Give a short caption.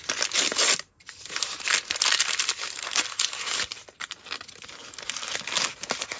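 Plastic L.O.L. Surprise Mini Sweets blind-bag packet crinkling and being torn open by hand.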